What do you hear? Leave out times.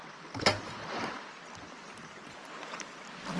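Lake water lapping and splashing against an inflatable Alpacka Mule packraft, with scattered knocks and clicks from the paddle and fishing gear being handled aboard.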